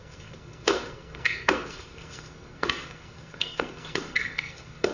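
Tennis rally on a hard court: a ball struck back and forth with racquets and bouncing, about six sharp pings roughly a second apart, with a few short high squeaks between the hits.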